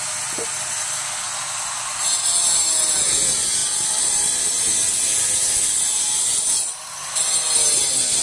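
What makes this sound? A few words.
tool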